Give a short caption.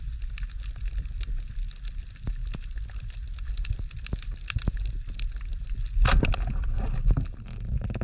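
Water splashing and sloshing over a steady low rumble.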